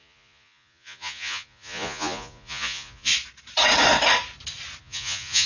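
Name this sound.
kitchen utensils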